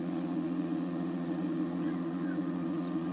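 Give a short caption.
Steady low machinery hum.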